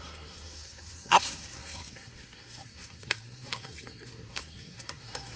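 Prairie dogs eating from a bowl of pellets, small scattered clicks of chewing and rummaging, with one short, loud squeak that drops sharply in pitch about a second in.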